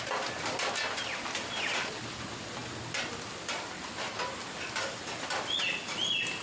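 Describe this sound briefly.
Rain pattering and dripping off leaves as a shower ends.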